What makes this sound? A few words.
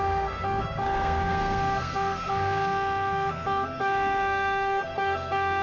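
siren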